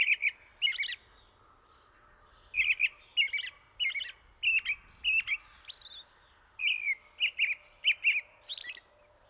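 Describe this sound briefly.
Robin singing: short chirping phrases repeated in loose runs.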